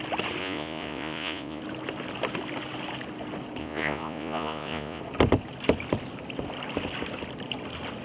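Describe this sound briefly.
Choppy water sloshing and slapping against the hull of a WS Tsunami 165 sea kayak under way, with wind on the microphone; this is boat-wake chop.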